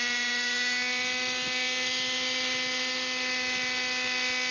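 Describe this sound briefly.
Thunder Tiger .50 R/C helicopter's small nitro glow engine running with a high, buzzing whine while the main rotor spins on the ground.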